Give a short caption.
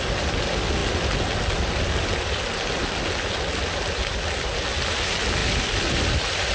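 Ground-level plaza fountain jets spraying up from the pavement and splashing back down, a steady rush of water, with wind rumbling on the microphone.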